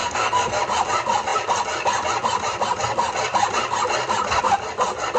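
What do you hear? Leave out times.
Flat metal file rasping back and forth on the steel dog of a Wolf Creek No. 3 foothold trap in quick, even strokes, cutting a night-latch notch into it.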